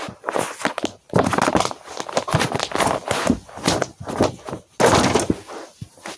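Feet in sneakers stamping repeatedly on a paper journal lying on carpet: a run of irregular thuds and scuffs, a few per second.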